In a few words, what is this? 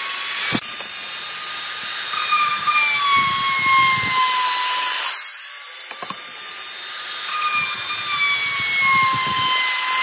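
table saw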